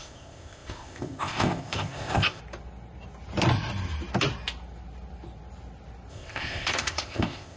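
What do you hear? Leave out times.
Hands working at a Polaris RZR's seat-belt mount: scattered knocks, clicks and rattles of plastic and metal parts, coming in a few irregular clusters.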